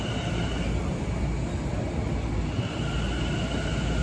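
Long Island Rail Road electric multiple-unit train rolling past a station platform: a steady, loud rumble of wheels on rail, with faint high steady tones above it.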